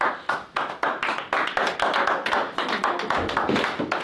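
A group of people clapping and slapping hands as a team gathers into a huddle: many sharp, irregular claps, several a second.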